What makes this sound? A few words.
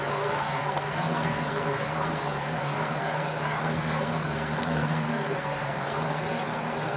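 insect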